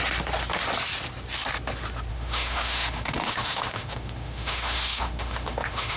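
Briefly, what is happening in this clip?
Paper pages of a handmade journal being turned by hand, one after another: faint, irregular rustling and flapping of stiff, stained paper, with sharper flips now and then.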